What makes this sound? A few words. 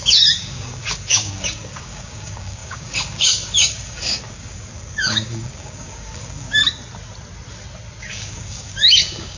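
animal call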